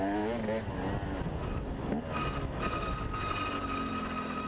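2008 KTM 300 XC-W two-stroke dirt bike engine revving with a wavering pitch, then the rear brake setting up a steady, high-pitched squeal from a little over two seconds in. The squeal comes from badly worn rear brake pads, which were down to nothing by the end of the ride.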